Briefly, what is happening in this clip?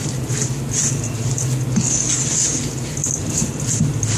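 Spatula stirring a wet, chunky salmon-burger mixture in a stainless steel bowl: continuous irregular scraping and mushy stirring sounds.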